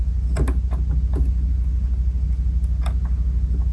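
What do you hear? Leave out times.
A handful of light, irregularly spaced clicks from a 9-volt battery's terminals being held and shifted against the wire leads of a model building to power its lights, over a steady low hum.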